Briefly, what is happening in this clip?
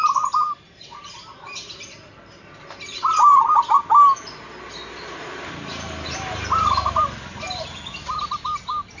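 Zebra dove (perkutut) cooing.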